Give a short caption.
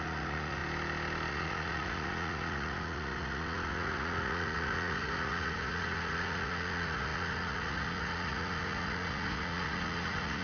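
Motorcycle engine running under way, heard from on board the bike, its pitch drifting gently up and down with throttle.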